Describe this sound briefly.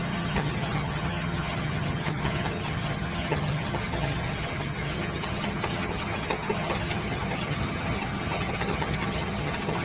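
Metal lathe running steadily while a cutting tool turns down the outside diameter of a truck pinion gear shaft: a steady hum with a high hiss and small ticks.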